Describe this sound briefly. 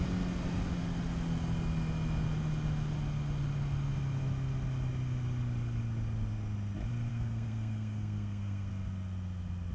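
BMW S1000RR inline-four engine slowing down.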